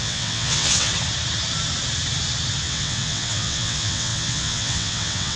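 Wind buffeting the microphone in a steady low rumble, over a constant high hiss of outdoor background, with a faint brief rustle about half a second in.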